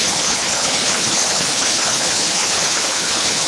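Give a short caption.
Steady rushing of water from a small waterfall on a creek, an even hiss that does not change.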